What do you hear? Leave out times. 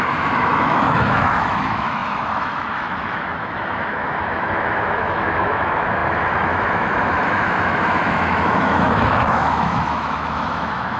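Outdoor vehicle noise at an airport.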